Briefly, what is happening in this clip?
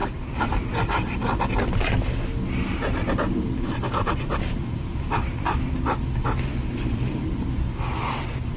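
Vintage Howard fountain pen's soft 14k gold nib writing on paper: short runs of quick pen strokes with pauses between.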